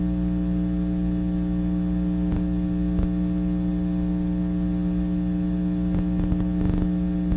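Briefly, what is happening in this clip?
Steady low electrical mains hum with faint hiss and a few faint clicks, the noise floor of a transfer of silent archival film with no recorded sound of its own.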